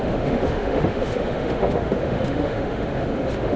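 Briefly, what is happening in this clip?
Road and engine noise inside a moving car's cabin: a steady rumble with scattered small clicks and rattles.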